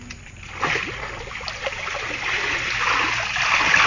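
Muddy water poured and splashing out of a plastic basin as a small pond is bailed out by hand. It starts about a second in and grows louder toward the end.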